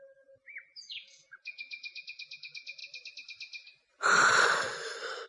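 Birdsong: a few short chirps, then a fast, even high trill of about ten notes a second lasting about two seconds, marking the morning. Near the end, a loud breathy exhale.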